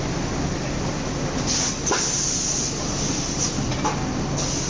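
Automatic bitumen bag-filling and packaging line running: a steady mechanical rumble with several short hisses of compressed air from its pneumatic actuators and a sharp clack about two seconds in.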